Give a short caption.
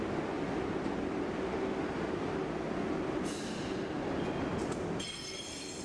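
A three-car subway shuttle train pulls out of the station and runs off under steady rumbling wheel noise.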